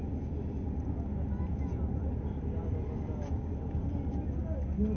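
Steady low rumble of a Yutong coach's engine idling, heard from inside the passenger cabin, with faint voices in the background.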